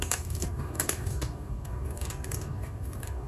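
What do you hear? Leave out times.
Purrble plush robot purring close to the microphone: a low, steady rumble, with crinkly rustling as its fur brushes the mic.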